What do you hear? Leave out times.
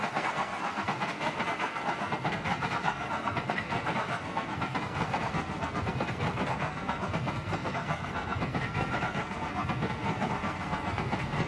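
JR 205-series electric commuter train running past at close range, its steel wheels clattering steadily over the rails.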